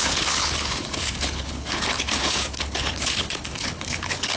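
Tissue paper rustling and crinkling as a hand lifts a small paper booklet out of it. It is loudest in the first half second, then softer scattered crinkles follow.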